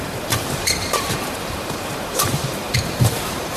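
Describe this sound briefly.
Badminton rally.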